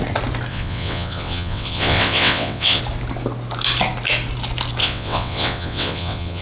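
Close-miked eating of sauced chicken wings: quiet chewing and biting as meat is stripped off the bones, with a few sharp wet clicks a little after two seconds in and twice around three and a half to four seconds in.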